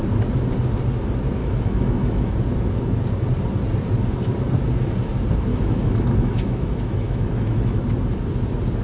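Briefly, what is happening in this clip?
Steady low rumble of a Kia Rio hatchback driving, heard from inside the cabin: engine and road noise on a wet road.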